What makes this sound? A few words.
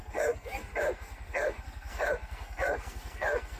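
dog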